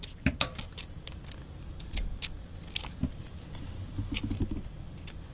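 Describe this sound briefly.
Scissors snipping loose threads off a sewn seam, a string of irregular sharp snips and small metallic clicks from handling.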